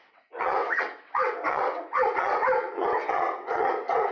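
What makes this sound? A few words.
dog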